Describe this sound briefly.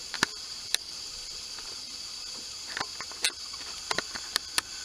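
A ridden horse walking in a sand arena.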